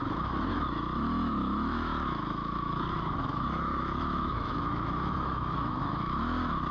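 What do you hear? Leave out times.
Dirt bike engine running while riding a trail, its pitch rising and falling continuously as the throttle is worked.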